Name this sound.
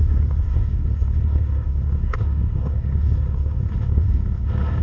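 car exhaust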